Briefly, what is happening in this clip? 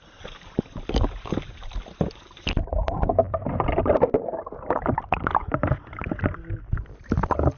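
Water sloshing and splashing around an action camera as it moves at the waterline and dips below the surface, with irregular rushes of noise that go muffled under water.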